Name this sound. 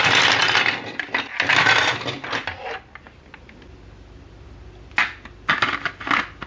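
plastic blocks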